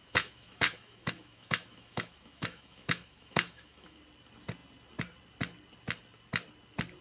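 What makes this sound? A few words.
bottle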